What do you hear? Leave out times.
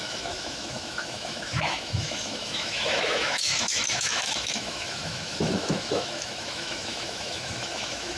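Sweet potato chunks deep-frying in cooking oil in a stainless steel pot: a steady sizzle of bubbling oil.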